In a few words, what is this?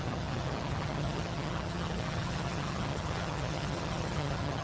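ocean waves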